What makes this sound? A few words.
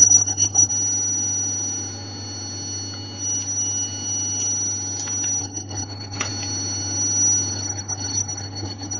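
hum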